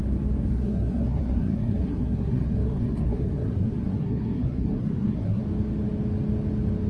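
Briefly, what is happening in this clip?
Crawler excavator's diesel engine running steadily with a constant hum, heard from inside the cab.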